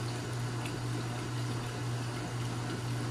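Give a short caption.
Vintage General Electric Spacemaker portable top-load washing machine agitating a load of clothes in water at its slower, gentle wash speed: water sloshing over a steady low motor hum.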